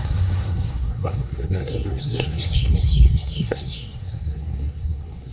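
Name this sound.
bird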